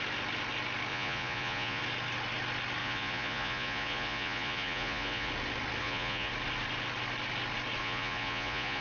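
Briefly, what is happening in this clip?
Aquarium air pump humming steadily, with a constant hiss over the hum.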